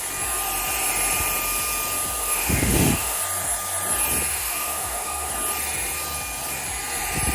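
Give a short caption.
YONNDER E1 cordless handheld vacuum running in its regular, non-boost mode with a steady high whine as its brush nozzle works over a leather car seat. A few thumps come through the motor sound.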